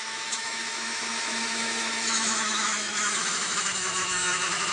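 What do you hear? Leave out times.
Dremel-type rotary tool with a small disc running at high speed, grinding a hardened epoxy lug on a plastic camera mount clip. The motor pitch sags and recovers as the disc bites, with repeated scratchy grinding bursts where it touches the work.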